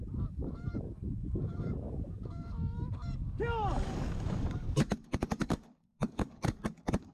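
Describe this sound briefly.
Canada geese honking over a steady low rumble.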